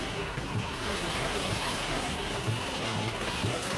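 Heavy rain falling steadily on a car's roof and windshield, heard from inside the car.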